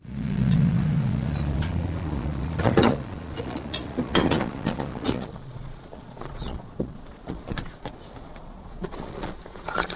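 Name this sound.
engine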